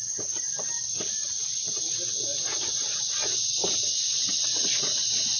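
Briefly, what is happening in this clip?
Steady high-pitched buzz of insects in the background, with scattered light clicks and knocks of hand work on a scooter's front wheel and fork.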